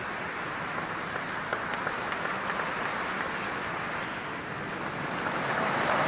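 Audience applauding steadily, with a few single claps standing out about one and a half to two and a half seconds in; the applause swells louder about five and a half seconds in.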